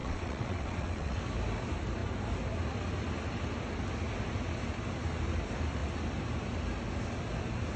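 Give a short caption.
Steady low rumble and hiss of idling diesel buses and traffic, even throughout with no distinct events.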